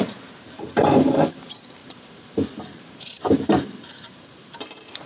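Small brass sewing keys clinking and knocking against a bookbinder's sewing frame as it is set up, in a few separate bursts of handling noise, the loudest about half a second in.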